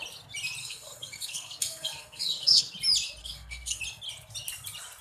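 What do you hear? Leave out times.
A flock of young chicks peeping continuously in dense, overlapping high-pitched cheeps as they feed, with a few louder calls standing out now and then.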